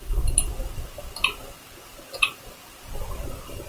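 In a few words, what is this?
computer mouse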